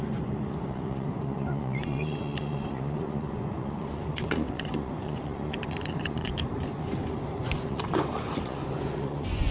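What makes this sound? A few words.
motor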